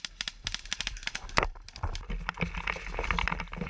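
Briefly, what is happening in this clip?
Airsoft M4-style rifles firing. There are scattered single shots and clicks.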